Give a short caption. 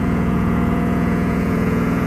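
Diesel engine of a log-laden Iveco truck working hard as it climbs under load.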